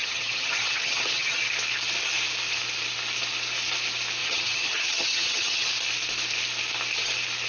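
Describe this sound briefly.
Food sizzling in a hot pan: a steady high hiss with scattered irregular crackles.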